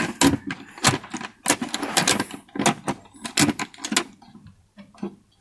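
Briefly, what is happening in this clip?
00 gauge model train running on its track.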